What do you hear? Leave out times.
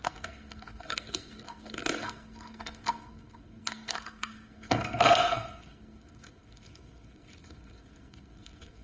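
Pink glitter slime handled by hand: sticky squelches, crackles and small pops as it is pulled from its plastic jar and stretched.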